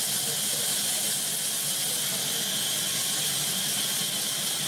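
Sawmill saw machinery running steadily: a loud, even high hiss over a low hum, with no break.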